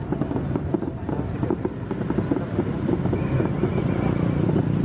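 Distant aerial fireworks bursting: a dense run of irregular pops and crackles over a steady low rumble.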